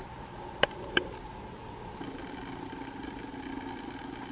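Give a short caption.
Steady, muffled engine-like hum made of several held tones, heard underwater through a camera housing.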